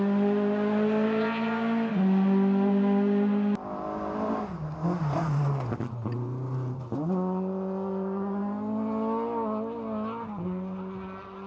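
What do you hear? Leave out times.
Rally cars at full throttle on a gravel stage, several passes one after another. The engines rev high, drop briefly at gear changes and lifts, and climb again.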